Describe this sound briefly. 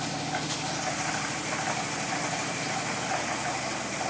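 A 1964 American LaFrance fire truck's 600-cubic-inch Continental six-cylinder gasoline engine running at low revs as the truck creeps along.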